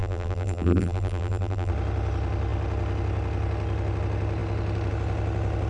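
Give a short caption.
DC Audio Level 3 10-inch subwoofer, bare and out of any box, playing a 20 to 35 Hz bass test sweep as a steady low hum with buzzing overtones; at these frequencies it sounds very quiet.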